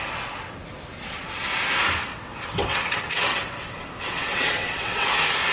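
Cat teaser wand swishing and rustling in repeated passes as it is waved over a cat, with a sharp knock on the wooden cat furniture about two and a half seconds in.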